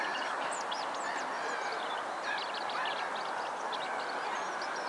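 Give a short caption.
Small songbirds chirping and calling.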